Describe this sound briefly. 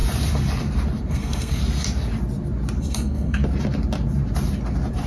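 Pages of a thick paperback book being handled and turned, with soft paper rustles and a few light clicks and taps.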